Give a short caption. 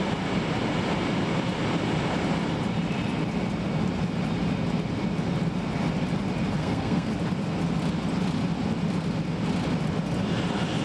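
Inside a 500 Series Shinkansen car while the train runs, a steady low rumble that holds even throughout.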